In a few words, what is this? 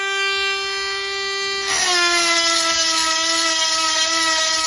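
rotary tool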